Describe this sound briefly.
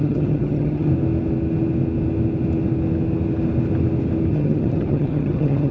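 Steady cabin noise of a Boeing 737-800 in flight, its CFM56 turbofan engines droning with a constant hum, heard from a window seat beside the engine.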